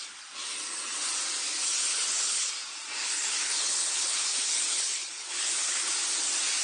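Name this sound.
steam locomotive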